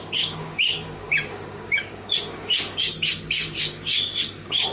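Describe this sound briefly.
Newly hatched chick peeping in rapid, high, short chirps, with a couple of brief pauses, as it is helped out of its shell.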